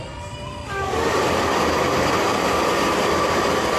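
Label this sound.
hair dryer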